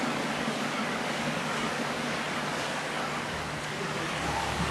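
Steady rain, an even hiss, with a faint steady low hum beneath it.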